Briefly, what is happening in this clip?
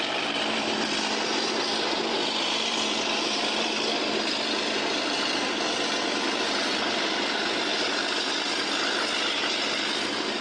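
Loud, steady mechanical din of running machinery, unbroken throughout.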